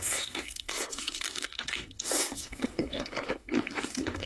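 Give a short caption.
Close-miked eating sounds: biting and chewing a glazed grilled chicken drumstick, a dense run of crunchy, wet chews with two short pauses.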